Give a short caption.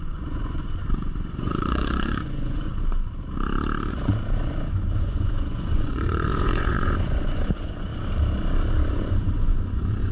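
Enduro dirt bike engine running while being ridden along a rough trail, the engine note rising and falling, with clattering from the bike over the ground.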